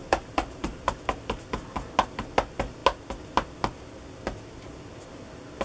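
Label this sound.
ink pad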